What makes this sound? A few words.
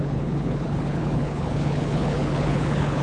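wind and waves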